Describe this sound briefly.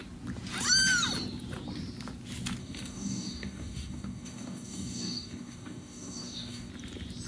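Young kitten giving a series of about seven short, high-pitched meows, each rising and falling in pitch.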